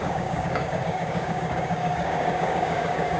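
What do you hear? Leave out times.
Steady electrical hum and whine heard inside a car of a Sotetsu 7000 series electric train, holding an even pitch with no acceleration or braking.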